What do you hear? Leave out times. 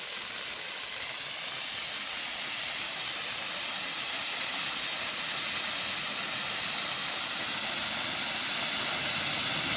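Phoenix Fireworks Lucky Blossom ground fountain firing: a steady, loud hiss of spraying sparks that grows gradually louder.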